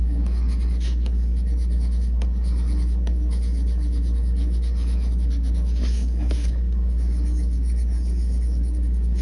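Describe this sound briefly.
Faber-Castell Polychromos coloured pencil scratching on colouring-book paper in a run of quick, short feathering strokes, with a steady low hum underneath.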